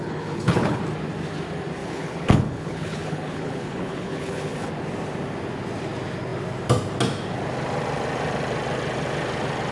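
Mercedes-Benz W205 C-Class bonnet being released and opened: a click about half a second in as the release is pulled, a solid thump about two and a half seconds in, the loudest sound, then two quick knocks close together past halfway as the bonnet catch is freed and the bonnet lifted, over a steady workshop hum.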